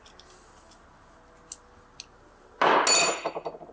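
Small metallic clicks of a driver on the oil pump cover screws, then about three seconds in a loud metal clatter with a bright ring, followed by a run of smaller clinks that die away over about a second, as metal parts come off the engine case and are handled.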